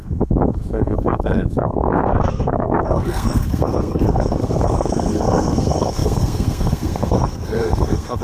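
Heard from the truck's own onboard camera, an Arrma Kraton 8S EXB 1/5-scale RC truck drives off on a gravel track, with tyres crunching over the gravel and wind rumbling on the microphone. From about three seconds in, a steady high whine from its brushless drivetrain joins as it picks up speed.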